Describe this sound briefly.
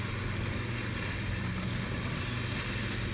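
Motorboat engine running steadily, with water washing along the hull.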